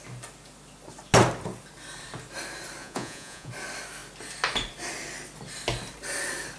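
A person breathing hard, winded from jump rope intervals. There is a sharp knock about one and a half seconds in and a few lighter, irregular knocks after it.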